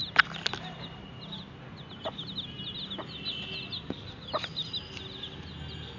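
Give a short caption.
Week-old chicks peeping over and over in short, high, falling chirps, with a hen clucking low beneath them. A few sharp clicks cut in.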